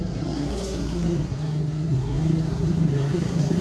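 An engine running steadily, with a low hum that grows louder over the first three seconds.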